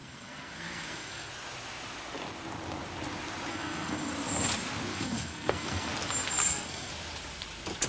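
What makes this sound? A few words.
car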